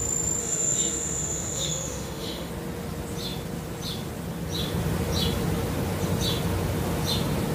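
Insects calling in tropical forest: a steady high-pitched whine that stops about one and a half seconds in, and short chirps repeating roughly every two-thirds of a second, over a low steady background.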